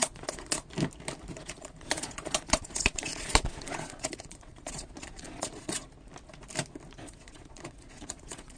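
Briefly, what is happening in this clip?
Cardboard box and plastic-wrapped pet-food packs being handled.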